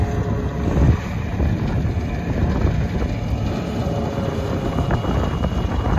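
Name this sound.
tractor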